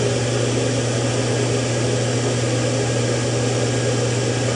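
Steady low machine hum with an even rushing hiss over it, unchanging throughout.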